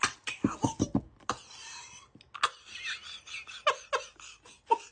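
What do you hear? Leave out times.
A person laughing in a string of short breathy bursts.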